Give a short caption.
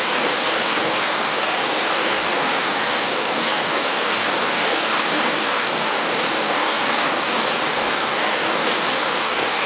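Steady rain falling: an even hiss with faint, scattered ticks of individual drops.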